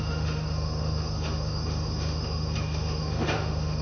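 The truck-mounted borewell drilling rig's engine running steadily, with a steady high-pitched whine over it. Scattered short metallic knocks come from the bore head, the loudest about three and a half seconds in.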